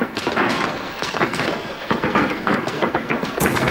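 Heavy gunfire: a dense, rapid run of shots, many overlapping, starting suddenly just after the start and keeping up throughout.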